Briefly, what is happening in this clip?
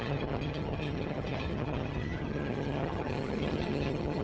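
Diesel-hauled passenger train running on the rails, a steady rumble with wheel clatter.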